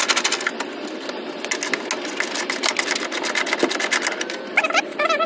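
Scattered sharp clicks and light knocks of a third-generation Toyota Tacoma's plastic front grille being worked loose from its clips, over a faint steady hum. A few short chirps come about four and a half seconds in.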